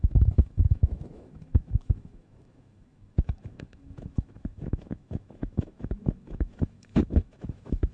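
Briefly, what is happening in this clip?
A white cloud-shaped object is rubbed and tapped directly on a microphone, close-miked.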